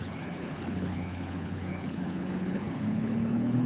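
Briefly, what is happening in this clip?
A boat's motor running under way.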